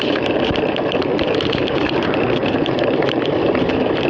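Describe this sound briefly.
Steady wind and road noise on a bike-mounted action camera's microphone while cycling.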